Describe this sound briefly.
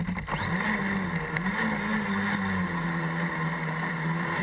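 Electric RC speed boat running at speed: a steady motor whine with wavering pitch over rushing water and spray.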